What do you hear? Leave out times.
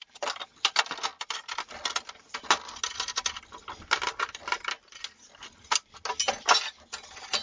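Laser-cut sheet-steel tool board and steel tools being handled and fitted into place: a busy run of metallic clinks, clanks and knocks, some of them ringing briefly.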